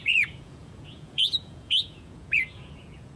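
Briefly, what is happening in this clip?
Red-whiskered bulbul calling the flock.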